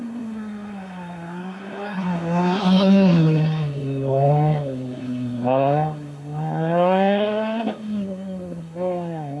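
Renault Megane rally car's engine revving hard, its pitch climbing and dropping several times as the car accelerates and lifts off between chicanes, loudest about three seconds in.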